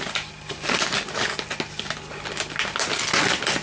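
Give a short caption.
Clear plastic parts bags crinkling and rustling as they are handled and lifted out of a cardboard kit box, with many small sharp clicks.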